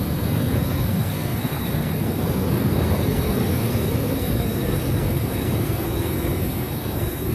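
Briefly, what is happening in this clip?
Steam blasting out of the street from a burst underground steam line after a steam explosion: a loud, steady, jet-like rush that does not let up.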